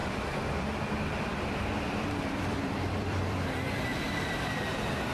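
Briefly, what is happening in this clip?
Steady rumble of city traffic and rail, with a faint high whine above it.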